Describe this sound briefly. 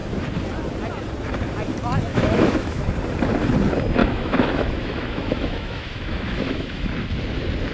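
A snowboard sliding and scraping over packed snow, with wind rushing across the camera's microphone.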